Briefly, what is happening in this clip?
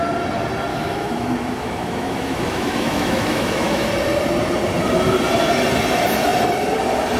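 Class 193 Vectron electric locomotive's traction drive whining, a stack of tones rising steadily in pitch as the train accelerates, over the rolling noise of passenger coaches on the rails.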